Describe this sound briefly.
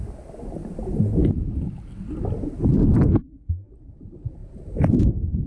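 Muffled sloshing and rushing of seawater heard from a camera held underwater while swimming, with several louder splashing surges.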